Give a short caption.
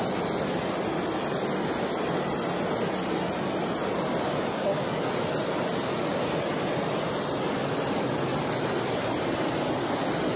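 Underground waterfall and stream in a limestone cave, a loud, even rush of falling water.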